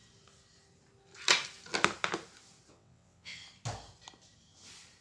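Knocks and rubbing of a phone being handled and moved: a sharp knock about one and a half seconds in, two more around two seconds, and a duller thump near four seconds.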